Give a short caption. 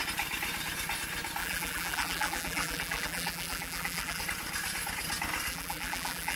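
A small engine running steadily at an even idle, its rapid firing pulses unchanged throughout.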